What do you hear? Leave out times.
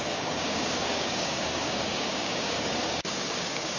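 Water pouring in a curtain over the rim of the Oval Fountain's raised stone basin into the pool below: a steady, loud rush.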